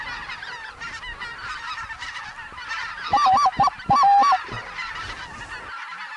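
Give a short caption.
Geese honking.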